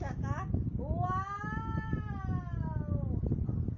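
A high-pitched voice lets out a few short syllables, then one long drawn-out call of about two seconds that rises and then falls in pitch. Low rumbling handling noise runs underneath.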